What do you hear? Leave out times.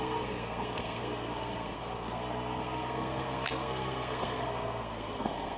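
Enduro dirt bike engine running on a trail ride, its pitch rising and falling as the throttle opens and closes.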